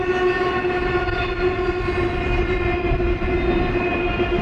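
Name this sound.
freight train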